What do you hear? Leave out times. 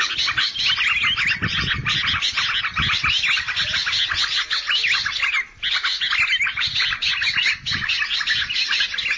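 Dense, continuous chattering and chirping of many bulbuls, yellow-vented bulbuls and sooty-headed bulbuls, calling over one another without a break: a lure recording for attracting wild bulbuls.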